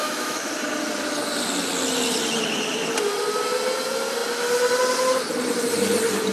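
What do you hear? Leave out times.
Electric go-kart motor whining over tyre and rolling noise.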